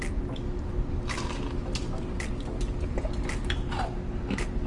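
A person chewing a mouthful of air-fried breaded chicken tenderloin, with short wet smacks about twice a second.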